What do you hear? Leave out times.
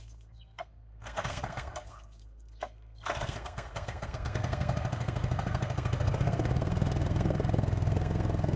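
Vintage two-stroke outboard motor.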